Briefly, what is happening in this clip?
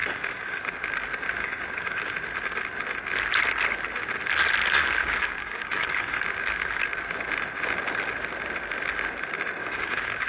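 Bicycle riding noise picked up by a bike-mounted action camera: a steady hiss of wind and tyres.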